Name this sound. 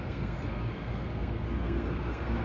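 boat engine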